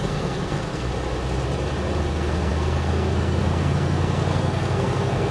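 MAN KAT1 truck's air-cooled Deutz diesel engine running as the truck drives, heard from inside the cab with road noise. It is a low steady drone that strengthens about a second in and holds.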